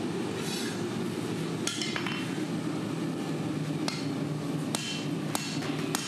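A hand hammer strikes red-hot 80CRV2 knife steel on an anvil, about five sharp ringing blows at an uneven pace, while the point of a chef's knife blade is being forged and refined. A steady low rush continues underneath.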